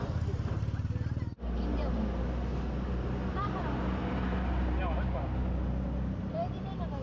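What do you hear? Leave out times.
Street sound of a motor vehicle engine running close by.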